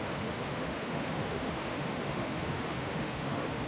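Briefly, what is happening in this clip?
Small waterfall and the stream below it rushing over rocks, a steady, even wash of water noise.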